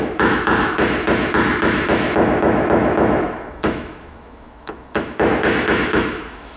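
Paintless dent repair knockdown punch struck with a small plastic-headed hammer, tapping down a high spot on a car bonnet. A quick run of about a dozen light taps at three to four a second, a single tap, then a second shorter run of about six taps.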